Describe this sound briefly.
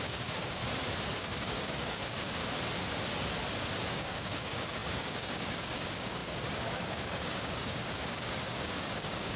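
Kapuzbaşı waterfall.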